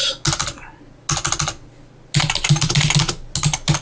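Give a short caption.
Typing on a computer keyboard: several bursts of rapid keystrokes with short pauses between.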